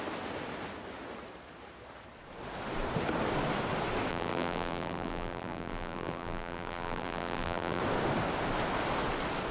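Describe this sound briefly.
Sea waves washing and surging on a beach.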